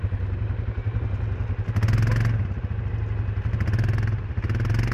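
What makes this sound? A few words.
ATV engine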